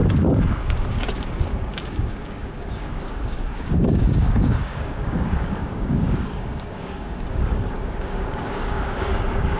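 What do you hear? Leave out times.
Wind buffeting the action camera's microphone in repeated low gusts, over steady road and traffic noise.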